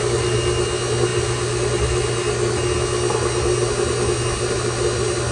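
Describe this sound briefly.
KitchenAid Classic Plus stand mixer running steadily at low speed, its flat beater mixing cookie dough in the stainless steel bowl.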